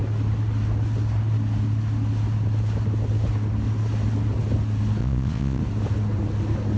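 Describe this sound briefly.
Sea-Doo personal watercraft running at a steady cruising speed, its engine holding one even low note under the rush of wind on the microphone and water along the hull.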